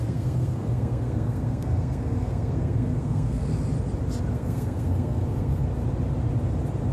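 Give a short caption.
Steady low rumble of a car driving through a road tunnel, heard from inside the cabin: tyre and engine noise.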